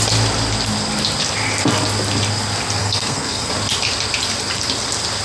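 Sun-dried red tilapia frying in hot oil in a stainless steel pan, the oil crackling with scattered pops and spits. A sharper click comes about one and a half seconds in.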